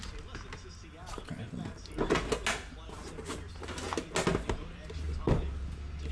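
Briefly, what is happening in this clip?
Cardboard card boxes being handled on a tabletop: scuffing and a few sharp knocks as a box has its tape pulled and is set down.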